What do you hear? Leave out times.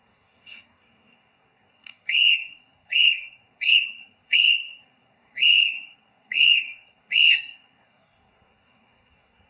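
Male rose-ringed parakeet (Indian ringneck) whistling.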